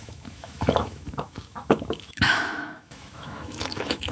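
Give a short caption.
Close-up eating sounds: chewing and crunching with wet, liquid mouth noises and utensils scraping, a dense run of small sharp clicks throughout.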